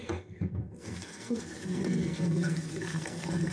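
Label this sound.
water tap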